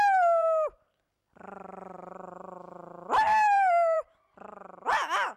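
A woman imitating a young puppy's whining and yelping with her voice. Twice a low buzzing drone jumps to a high whine that slides down. Near the end come shorter yelps that waver up and down in pitch.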